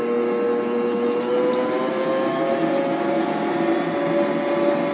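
Electric stand mixer with a center-post bowl running steadily as it beats carrot cake batter. Its whine rises slightly in pitch about two seconds in, then holds steady.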